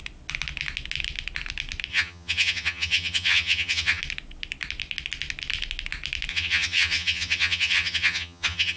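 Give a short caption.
Fast continuous typing on an aluminium KalamKorn gummy-o-ring-mounted mechanical keyboard with HMX Sunset Gleam switches: dense, clacky, fairly high-pitched keystrokes.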